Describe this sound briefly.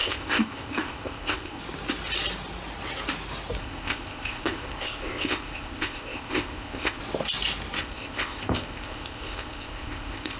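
A person eating glass noodles close to the microphone: a few short slurps among many small wet mouth clicks and chewing sounds.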